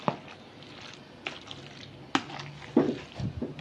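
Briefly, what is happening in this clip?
A spoon stirring creamy macaroni salad in a red plastic basin: soft wet squelching of the dressed pasta, broken by irregular knocks and scrapes of the spoon against the bowl.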